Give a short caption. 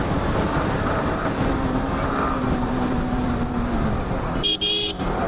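Sport motorcycle engine running through city traffic, heard from the rider's seat.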